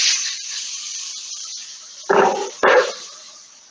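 Turkey mince and ground spices sizzling in a hot frying pan as they are stirred, the sizzle fading away over a few seconds.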